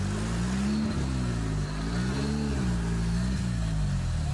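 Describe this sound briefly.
Engine of a homemade off-road buggy heard from inside its cab, revving up and easing off again and again as it drives through deep mud.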